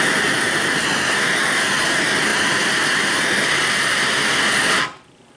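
Handheld MAPP gas torch burning with a steady rushing hiss as it heats the rusted knuckle around a seized bolt, so the metal expands and breaks the rust seal. The hiss cuts off suddenly about four and a half seconds in.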